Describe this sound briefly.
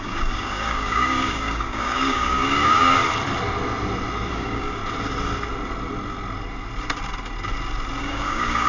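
Kawasaki KX500's two-stroke single-cylinder engine running as the dirt bike is ridden, its revs rising and falling.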